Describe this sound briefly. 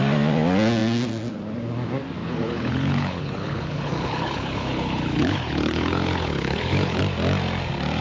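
Enduro dirt bike engines revving, their pitch rising and falling again and again as the bikes accelerate past.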